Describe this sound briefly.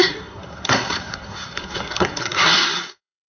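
Electric stick blender running in a steel pot, puréeing boiled carrots, with a steady low motor hum. Two sharp knocks.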